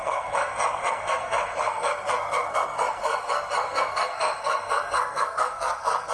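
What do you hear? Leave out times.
Sound-fitted OO gauge model steam locomotive chuffing through its small speaker, a regular beat that comes quicker as the train picks up pace.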